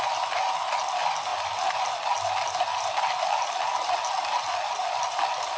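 Comandante C40 hand grinder being cranked, its conical burrs crushing espresso beans on an espresso setting: a steady, crackly grinding, smooth with no catching.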